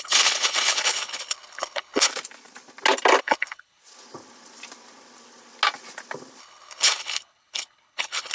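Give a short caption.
Packaging being handled, rustling and crinkling in irregular short bursts.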